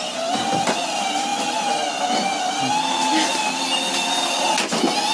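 Battery-powered ride-on toy car's electric motor and gearbox whining steadily as it drives, its pitch wavering slightly with the load, with a sharp knock about four and a half seconds in.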